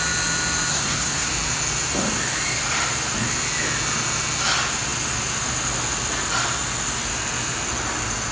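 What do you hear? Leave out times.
CNC Q5 Grenade short rotary tattoo pen running with a steady high buzz.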